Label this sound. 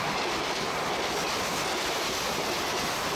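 train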